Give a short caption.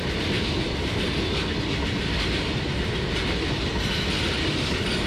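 A WAG-7 electric locomotive and its loaded freight wagons passing close by.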